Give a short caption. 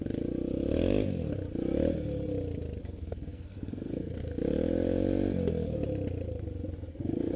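Small dirt bike engine revving up and easing back several times, its pitch rising and falling with each burst.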